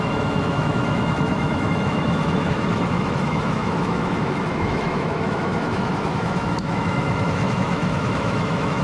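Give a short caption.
Rotary carpet extractor working across the carpet: a loud, steady rush of vacuum suction with a faint whine, drawing dirty water up its clear recovery tube.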